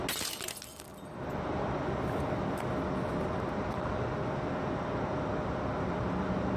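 A glass beer bottle smashing with one sharp crash about half a second in, followed quickly by a short scatter of breaking glass. After that comes only a steady background hiss with a couple of faint ticks.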